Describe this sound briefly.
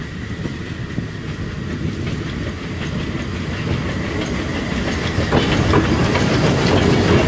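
Narrow-gauge steam locomotive 99 582 coming closer, its running noise growing steadily louder.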